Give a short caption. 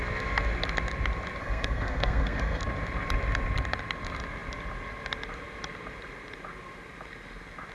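Piaggio X Evo 125 scooter riding on a wet road.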